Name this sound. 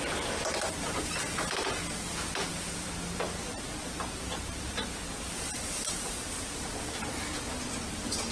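cable connector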